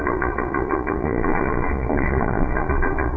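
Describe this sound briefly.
Bicycle freewheel hub ticking rapidly and evenly as the bike coasts.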